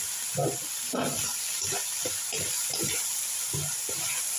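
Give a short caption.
Diced pork and onions sizzling as they sauté in a nonstick wok, with a spatula scraping and tapping against the pan in quick strokes.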